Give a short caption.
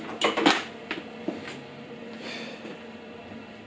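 Handling noises: scattered sharp knocks and clicks with some rustling.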